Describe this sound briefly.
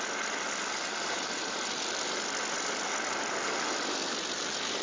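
Light propeller aircraft's piston engine and propeller running at takeoff power, mixed with heavy wind rush on the microphone in the cockpit, steady through the takeoff run and climb.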